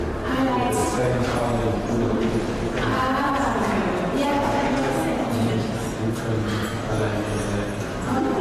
SEAM Studio, Weimar, Deutschland - foyer ambience
SEAM Werkstattstudio, concert pause, foyer ambience, students talking
(Sony PCM D50)
Weimar, Germany, 26 January 2016, 20:55